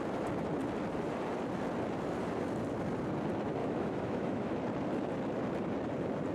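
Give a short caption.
Steady rushing noise of a motor launch running alongside a single scull, mixed with wind on the microphone.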